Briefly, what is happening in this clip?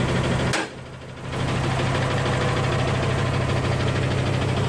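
Isuzu Giga dump truck's diesel engine running steadily.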